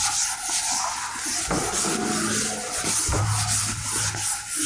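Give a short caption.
Chalkboard being wiped with a duster: a run of quick, repeated scratchy rubbing strokes across the board.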